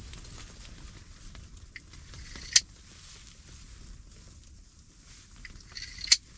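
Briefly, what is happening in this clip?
Strong wind buffeting the ice-fishing tent, a steady low rumble.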